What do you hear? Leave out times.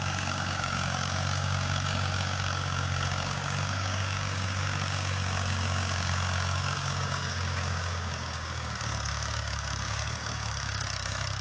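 Fiat 480 tractor's three-cylinder diesel engine running steadily as it pulls a tillage implement across a ploughed field, its note shifting slightly now and then.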